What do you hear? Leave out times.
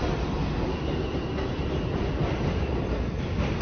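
R142-class New York City subway train running on an elevated steel structure, with a loud steady rumble and wheels clattering over rail joints.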